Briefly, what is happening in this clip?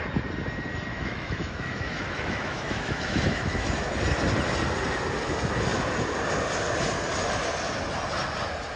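Fixed-wing aircraft's engines passing by.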